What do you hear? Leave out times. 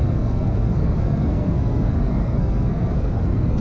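Steady low cabin rumble of a Boeing 737-800 in descent, with engine and airflow noise heard from inside the cabin.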